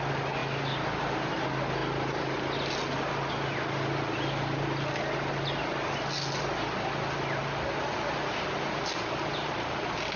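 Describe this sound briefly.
Asian elephants feeding on palm fronds.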